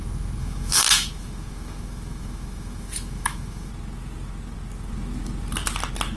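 Handling noise: one short, loud swish about a second in, followed by a few faint ticks and soft clicks near the end.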